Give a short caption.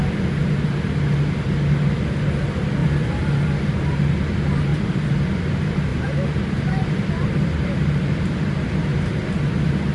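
Airliner cabin noise while taxiing: a steady low drone from the jet engines at idle and the cabin air.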